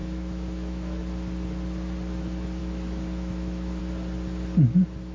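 Steady electrical mains hum from the recording chain. Near the end there is one brief loud sound that falls and then rises in pitch.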